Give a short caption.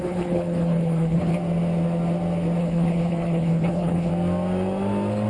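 Race car engine heard from inside the cockpit under hard driving. Its note rises and falls through the gears and corners.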